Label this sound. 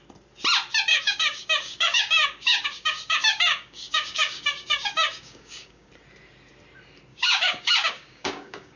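squeaky toy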